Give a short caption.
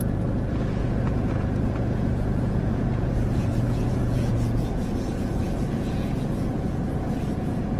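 Steady low hum of a car idling, heard from inside the cabin.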